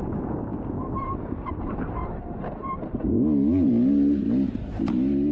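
Dirt bike engine revving up and down as the rider works the throttle on a muddy trail. It eases off for a stretch, then comes back on hard about three seconds in, with a single sharp knock shortly before the end.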